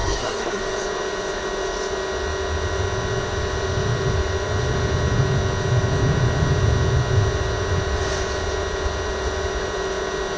Tallinn, Baltijaam chemical toilet - Tallinn, Baltijaam chemical toilet (recorded w/ kessu karu)
hidden sounds, chemical pay toilet outside Tallinns main train station